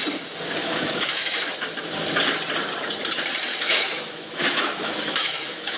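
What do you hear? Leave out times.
A SANY crawler excavator is working and loading blasted rock into a steel tipper body. Rocks clatter and bang as the bucket digs and dumps, over the machine's engine and hydraulics. A high whine rises and falls in repeated bursts.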